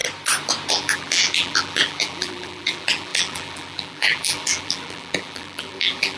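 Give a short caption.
Do-In self-massage percussion.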